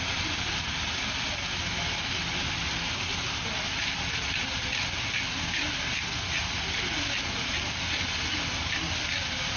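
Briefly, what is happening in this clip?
Sliced mushrooms sizzling in a frying pan, a steady hiss.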